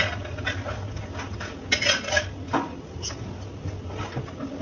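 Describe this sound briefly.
Metal ladle scooping stew out of a hollowed pumpkin and serving it onto a ceramic plate: a few faint clinks and scrapes, spaced out, over a faint low hum.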